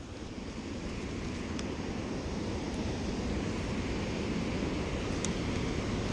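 Steady rush of water churning out below a dam spillway, mixed with wind buffeting the microphone, with a few faint ticks.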